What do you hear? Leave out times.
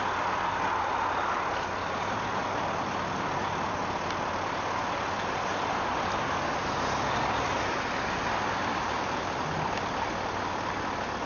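Steady road traffic noise.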